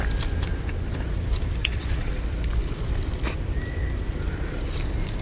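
Steady high-pitched insect chorus trilling without a break, with a few faint clicks.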